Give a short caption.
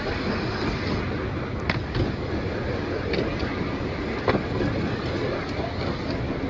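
Small electric tramcar on 2 ft 9 in narrow-gauge track, heard from its open top deck.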